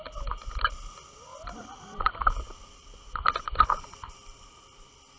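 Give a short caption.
Underwater sound picked up by a submerged camera rig on the seabed. A steady high whine runs throughout, with irregular knocks and clicks.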